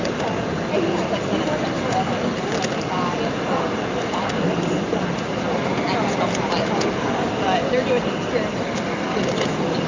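Handheld electric heat gun running steadily, its fan blowing hot air, over background crowd chatter.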